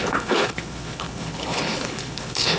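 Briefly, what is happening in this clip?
Close-up biting and chewing of Oreo sandwich cookies.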